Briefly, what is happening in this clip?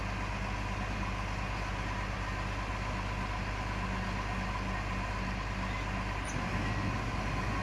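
Heavy truck's diesel engine idling steadily.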